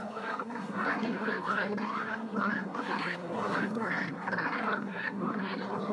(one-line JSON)
{"title": "Amsterdamer Str., Köln, Deutschland - 90s - Quackende Frösche / quacking frogs", "date": "2018-05-06 14:16:00", "description": "Köln, Flora, Botanischer Garten, Teich, Frösche, Cologne, Botanical Garden, Pond, Frogs", "latitude": "50.96", "longitude": "6.97", "altitude": "45", "timezone": "Europe/Berlin"}